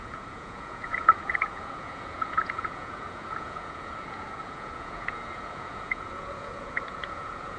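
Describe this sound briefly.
Pool water sloshing and splashing around a swimmer doing the backstroke.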